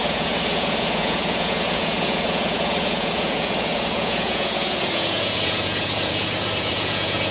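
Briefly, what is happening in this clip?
Sawmill engine running steadily.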